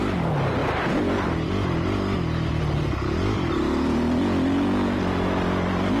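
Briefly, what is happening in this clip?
Honda CRF four-stroke single-cylinder motocross bike engine revving hard, heard from on the bike. Its pitch keeps climbing and dropping back as the throttle opens and closes around the track.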